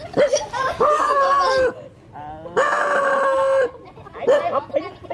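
Animal calls: long, loud, level-pitched calls of about a second each, about every two seconds, with shorter calls in between.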